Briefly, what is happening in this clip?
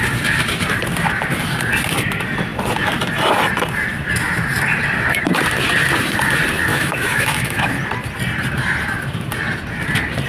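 Dry sand-cement balls crumbled in a tub: sharp crunches and gritty crackling.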